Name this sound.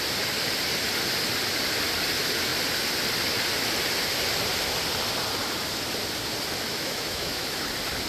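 waterfall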